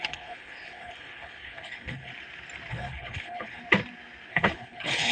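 John Deere 1070G harvester working at a distance over a steady machine hum: two sharp knocks from the harvester head, then its chain saw cuts through a log in two short bursts near the end.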